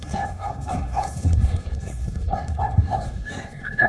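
Mini sheepadoodle puppies yipping in short, high cries, in two little runs. Near the end comes a fast string of higher, rising chirps.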